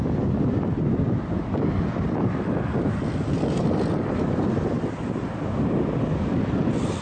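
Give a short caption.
Steady wind rush and rolling noise while riding a bicycle along a paved path.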